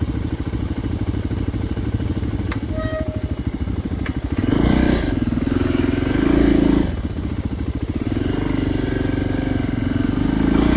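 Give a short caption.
Single-cylinder dual-sport motorcycle engine running at low speed, with the throttle opened in short bursts several times.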